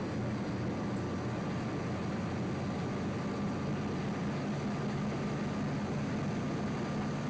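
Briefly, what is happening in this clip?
Twin MTU diesel engines driving Hamilton waterjets, running at high speed, with wind and the wake rushing.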